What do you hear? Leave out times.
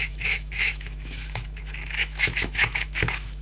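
Thin plywood parts of a wooden model kit being handled.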